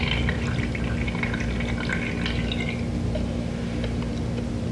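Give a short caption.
Soil-water extract dripping and trickling from a coffee-filter-lined funnel into a plastic cup.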